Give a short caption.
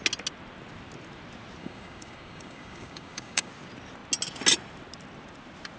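Metal clinks and rattles from a cast-iron Dutch oven's wire bail handle as the pot is lifted and set down on a fire grate.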